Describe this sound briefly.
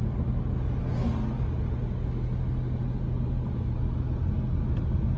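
Car driving, heard from inside.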